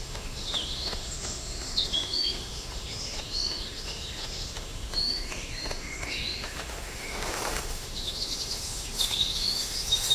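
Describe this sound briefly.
Tropical rainforest ambience: many birds chirping and calling in short, quick high notes, with a faint insect buzz, over a low steady background.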